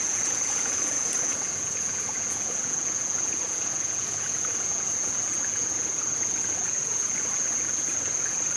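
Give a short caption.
Rainforest ambience: a steady high-pitched insect drone over a soft, even hiss.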